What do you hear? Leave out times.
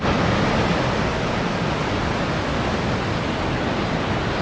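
Rushing water of a clear mountain river tumbling over rapids and small cascades: a steady, dense rush.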